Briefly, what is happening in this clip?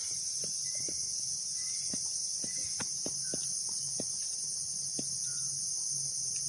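Steady, high-pitched chorus of insects.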